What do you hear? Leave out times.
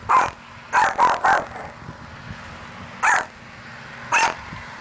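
Small Maltese dog barking repeatedly at her own reflection in a glass door, taking it for another dog: short, sharp barks in quick runs of two to five with brief pauses between.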